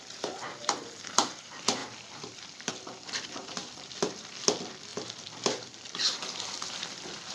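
A spatula scraping and knocking against a frying pan about twice a second as a large mass of scrambled eggs is stirred and broken up, over a steady sizzle of frying.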